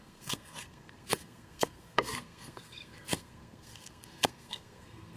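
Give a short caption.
Kitchen knife chopping vegetables on a wooden chopping board.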